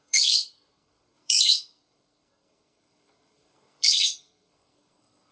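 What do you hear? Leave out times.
Fischer's lovebird giving short, shrill calls, about fifteen of them at uneven intervals, a few in quick pairs.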